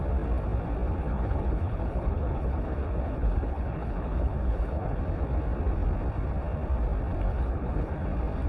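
Steady low roar of the Rhine Falls waterfall, an even rushing rumble without breaks.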